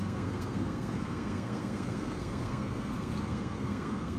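Steady low background rumble of the shop, with a few quick metallic clicks near the end as the serpentine belt tensioner is worked with a ratchet.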